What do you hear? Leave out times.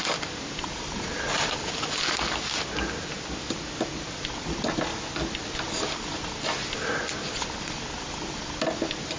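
Irregular small metallic clicks and taps from a thin screwdriver turning the centre screw of a paraffin heater's toothed wick-adjuster gear wheel.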